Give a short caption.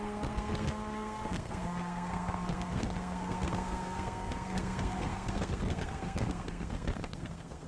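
Mazda MX-5 Cup race car's four-cylinder engine, heard from inside the cockpit, running hard at high revs on track.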